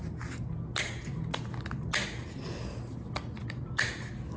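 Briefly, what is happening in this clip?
Cold Steel Kyoto II fixed-blade knife clicking into and out of its stiff Secure-Ex plastic sheath.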